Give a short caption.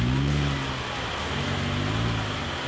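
Lifted Jeep Wrangler with an Injen intake.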